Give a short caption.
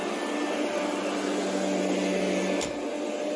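Royal upright vacuum cleaner running while it is pushed back and forth over carpet.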